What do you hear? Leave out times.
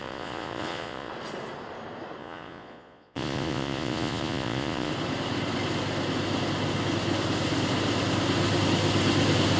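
A CSX intermodal freight train passing.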